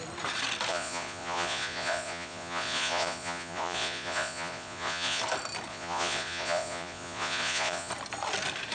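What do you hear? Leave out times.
Wooden handloom in steady use.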